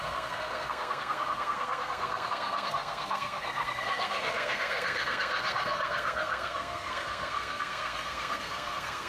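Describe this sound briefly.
A MTH RailKing O-gauge Southern streamlined Hudson model steam locomotive and its freight cars running around a three-rail layout: a steady whining hum with wheel and track noise.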